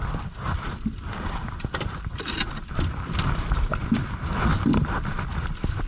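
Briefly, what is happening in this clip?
Wind buffeting the microphone and water slapping against a small fibreglass boat's hull make a steady low rumble. Scattered clicks and knocks come from hands working a landing net, a lure and a fish on the deck.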